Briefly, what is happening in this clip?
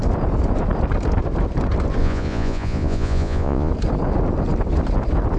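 Wind rushing over the camera microphone as a mountain bike rides fast down a dirt trail, with tyre rumble and frequent short clicks and rattles from the bike over rough ground.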